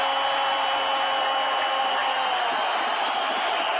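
A football commentator's long held goal shout on one steady pitch, lasting about two and a half seconds, over a steady roar of stadium crowd noise, celebrating a hat-trick goal.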